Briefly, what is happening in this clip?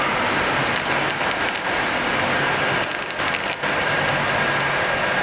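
Steady workshop machinery noise: a continuous rushing hiss with a faint low hum, broken by a few very brief dips.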